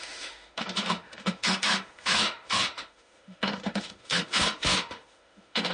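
Cordless drill driver with a socket running in a series of short bursts, tightening the bolts that hold the blower motor's mounting arms to the fan housing.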